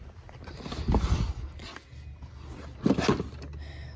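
Clothing rustle and phone-handling noise as a person gets up off a carpeted floor, with a short, sharp knock about three seconds in that is the loudest sound.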